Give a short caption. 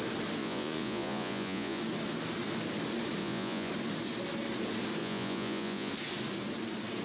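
R142A subway train standing at the platform, its equipment running with a steady hum.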